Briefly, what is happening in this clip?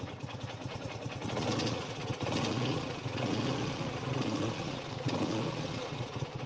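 1965 BSA A65 Lightning Clubman's 650 cc parallel-twin engine running on the throttle while still cold, not yet warm enough to tick over on its own.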